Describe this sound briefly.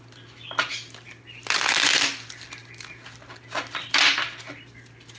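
Tarot cards being shuffled and handled on a tabletop in short bursts of rustling and flicking.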